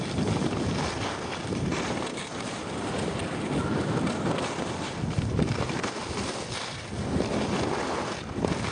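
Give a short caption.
Skis running over packed snow on a downhill run, with wind rushing over the microphone: a steady rush that swells and eases now and then.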